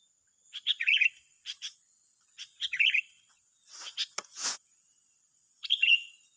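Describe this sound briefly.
Sooty-headed bulbul calls.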